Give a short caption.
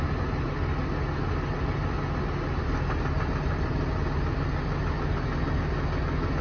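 Fendt 936 Vario tractor's six-cylinder diesel engine idling steadily.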